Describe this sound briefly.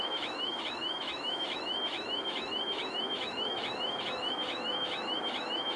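Level-crossing warning bells start up abruptly and ring on in a fast, even, chirping rhythm.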